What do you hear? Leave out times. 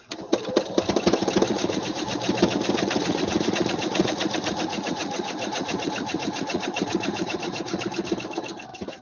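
Pfaff sewing machine stitching in free motion quilting.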